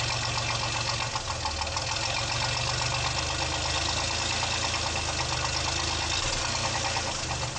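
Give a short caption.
1968 GMC pickup's 305 V6 running through its stock exhaust, heard at the tailpipe with steady, rapid exhaust pulses.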